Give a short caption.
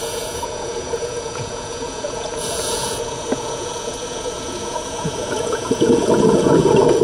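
Scuba diver breathing through a regulator, heard underwater: exhaled bubbles gurgle out in three bursts over a steady underwater hiss.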